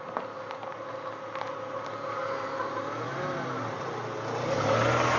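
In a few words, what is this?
car engine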